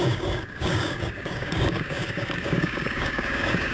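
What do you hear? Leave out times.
Husaberg enduro motorcycle engine running under way on a rough gravel track, heard from a camera mounted on the bike.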